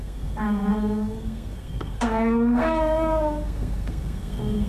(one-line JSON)
{"title": "Mladinska, Maribor, Slovenia - late night creaky lullaby for cricket/13/part 1", "date": "2012-08-22 00:04:00", "description": "cricket outside, exercising creaking with wooden doors inside", "latitude": "46.56", "longitude": "15.65", "altitude": "285", "timezone": "Europe/Ljubljana"}